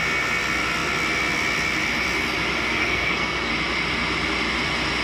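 Cincinnati universal tool and cutter grinder cutting a carbide bar with a thin cutoff wheel: a steady grinding hiss with a steady whine over it.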